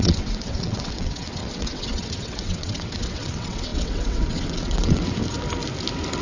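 Outdoor street ambience on a rainy walk: a steady low rumble of wind on the microphone, with scattered light ticks of rain and steps.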